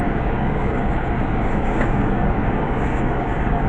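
Graphite pencil drawing straight lines on sketchbook paper, with faint scratchy strokes over a steady background hum.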